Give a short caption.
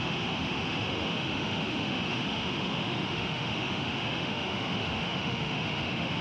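A wide waterfall in full spate, with its swollen pool churning below: a steady, unbroken rush of falling and running water with a strong hiss.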